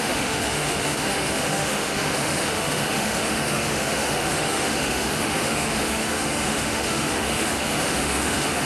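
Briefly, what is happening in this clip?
Marine diesel engine running steadily in a tugboat's engine room: a loud, even machinery din.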